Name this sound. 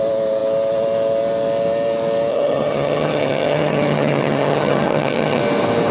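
moped engine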